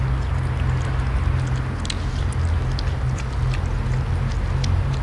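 Kitten lapping water from a plastic bowl: faint, irregular little wet clicks, over a steady low rumble.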